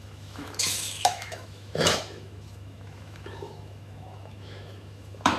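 A pause in a woman's talk: mostly faint room tone, with two soft breath sounds from her, one about half a second in and a sharper intake of breath about two seconds in.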